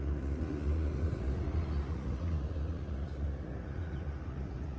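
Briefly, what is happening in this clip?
Sydney Trains electric suburban train running, heard from inside the carriage: a steady rumble of wheels on track.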